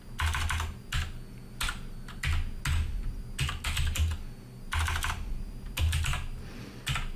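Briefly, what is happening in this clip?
Computer keyboard typing in short, irregular runs of keystrokes, with pauses between them.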